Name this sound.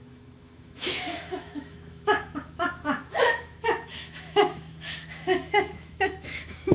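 laughter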